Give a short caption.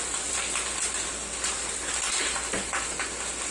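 A cat's paws tapping and scratching at a stainless steel refrigerator door in scattered light taps, with a quicker, louder run of taps late on.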